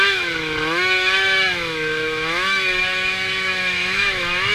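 Polaris RMK snowmobile's two-stroke engine running hard under load climbing a snowy hill, its pitch rising and falling repeatedly as the throttle is worked.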